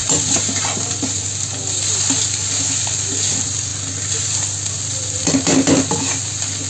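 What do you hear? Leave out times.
Perforated metal spatula scraping and stirring a mashed potato and pea filling in a metal kadhai on the stove, over a steady frying hiss.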